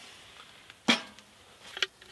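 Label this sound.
pouring water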